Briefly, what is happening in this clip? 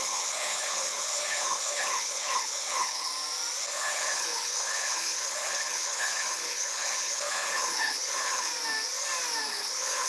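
Clicks and knocks of an angle grinder's guard and disc being fitted by hand.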